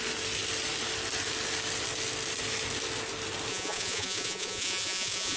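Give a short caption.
Appe batter sizzling in the hot, oiled cavities of an appe pan as spoonfuls are dropped in.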